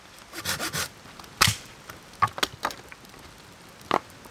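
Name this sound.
wood chopping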